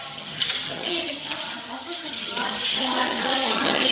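Indistinct talk from several voices around a table, with a short sharp click about half a second in.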